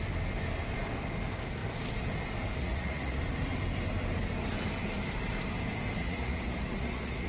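Steady low rumble and hiss of a street food stall, with a thin high whine held throughout and a few faint clicks.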